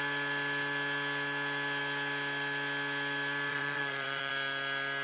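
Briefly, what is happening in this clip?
Gas backpack leaf blower engine running steadily at high speed together with four shop vacuum motors, pulling air through the drum and the 4-inch corrugated hose.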